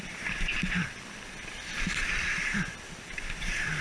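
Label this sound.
skis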